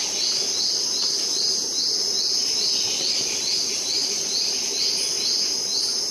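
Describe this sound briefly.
Insect chorus: a steady high-pitched buzz of insects.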